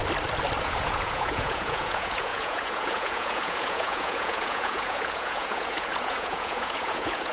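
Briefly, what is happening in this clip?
Steady running water, like a stream or small waterfall.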